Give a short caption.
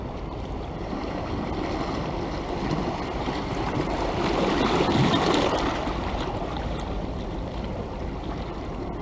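Sea waves washing against a rocky shore.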